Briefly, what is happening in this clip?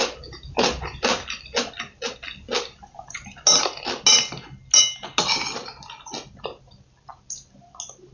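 A metal spoon clinking and scraping on a ceramic plate as fried noodles and cucumber slices are scooped up, in clusters of sharp, ringing clinks. Close-miked chewing of the food comes between them.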